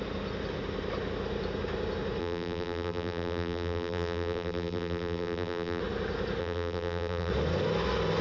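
GAZelle van's 4.3-litre V8 heard at its twin exhaust tips, idling steadily, then revved up and down a few times near the end, louder with each blip.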